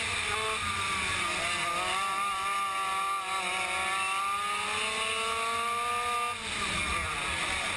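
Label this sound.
kart engine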